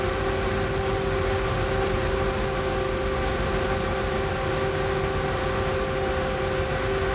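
Steady industrial machinery hum in a cardboard mill: two held tones over a low, even rumble.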